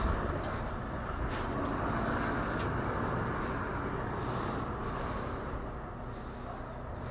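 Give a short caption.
Garbage truck running.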